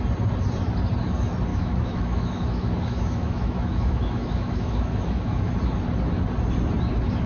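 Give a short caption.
Small birds chirping over and over in short, high, falling notes, over a steady low outdoor rumble.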